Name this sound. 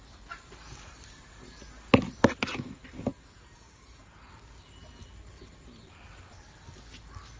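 clicks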